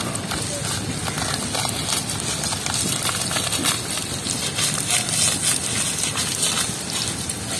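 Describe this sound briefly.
Mustard seeds crackling and popping in hot coconut oil over a steady sizzle.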